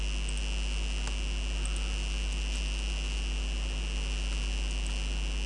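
Steady low electrical hum with a thin, steady high whine, and a few faint mouse clicks.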